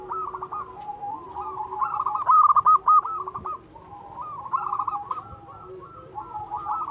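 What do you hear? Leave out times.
Zebra dove (perkutut) singing.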